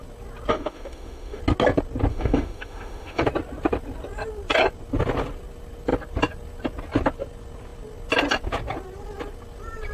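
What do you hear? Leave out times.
Dishes being hand-washed in a soapy sink: irregular clinks and knocks of plates and utensils against each other and the sink, some with a short ring, over a steady faint hum.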